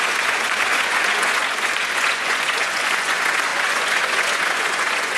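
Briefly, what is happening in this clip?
Arena crowd applauding steadily, a long ovation at the close of a badminton match.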